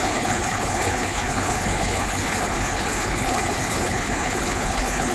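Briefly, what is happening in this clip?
Diesel-electric locomotive engine running with a steady low hum as the train moves slowly.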